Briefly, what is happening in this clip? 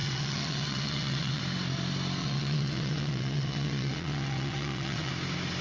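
BMW S1000RR inline-four engine idling steadily through its Scorpion aftermarket exhaust.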